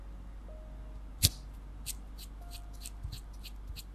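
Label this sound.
handling clicks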